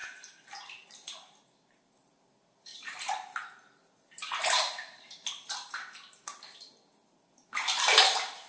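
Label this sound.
water splashing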